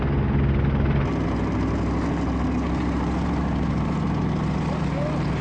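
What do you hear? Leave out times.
Boat engine running steadily with a low hum, starting after a moment of silence.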